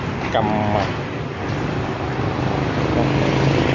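Street traffic with a motorbike engine running close by, its steady hum growing louder toward the end.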